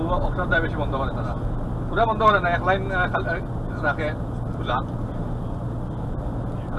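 Steady low drone of a Scania lorry's engine and tyres at motorway speed, heard from inside the cab. A voice talks over it at times.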